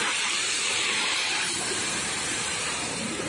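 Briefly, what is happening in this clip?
Water jets from deck-wash hoses spraying hard onto a ship's steel deck: a steady hiss of rushing water.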